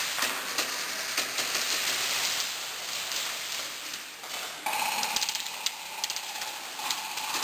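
Airsoft guns firing rapidly, a dense clatter of shots and clicks. About halfway through, a steady high-pitched tone joins in.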